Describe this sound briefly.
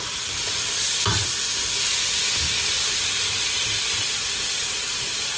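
Minced beef sizzling as it fries in a non-stick pot, with a spatula scraping and stirring through it in small scattered scrapes.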